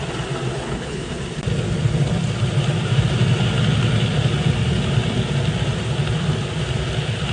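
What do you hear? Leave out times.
Model trains running on three-rail O-gauge track: a steady rumble of the locomotive motors and wheels on the rails, swelling louder several times as trains pass close.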